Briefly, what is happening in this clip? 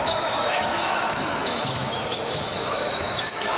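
Live basketball game sound in a gym: a ball dribbled and bouncing on a hardwood court amid the echoing chatter of players and spectators in a large hall.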